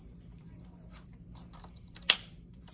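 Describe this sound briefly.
Sharp plastic clicks and snaps from an RC truck's battery compartment as a LiPo battery's hold-down is locked and its connector is plugged in, with light rustling of wires between.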